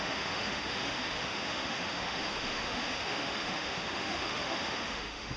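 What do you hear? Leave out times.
A swollen river in spate rushing, a steady loud roar of floodwater.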